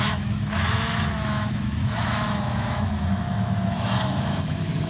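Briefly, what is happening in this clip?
Lifted mud truck's engine revving hard as it churns through a mud pit, the revs rising and falling again and again.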